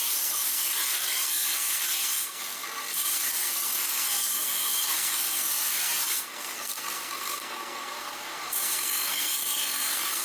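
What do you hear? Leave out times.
Bench grinder grinding a leaf-spring steel knife blank: a harsh rasping grind in long stretches, breaking off briefly each time the blade is lifted from the wheel, over the steady whine of the grinder motor.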